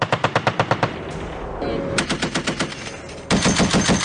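Machine gun firing three short bursts of automatic fire, about nine or ten rounds a second. The bursts come at the start, about two seconds in and near the end, and each is followed by a rolling echo.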